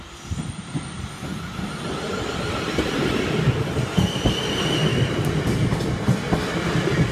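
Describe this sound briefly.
A Class 450 Desiro electric multiple unit passes over the level crossing.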